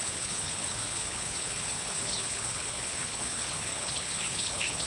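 Rural background ambience: a steady high insect drone, with a few faint bird chirps near the end.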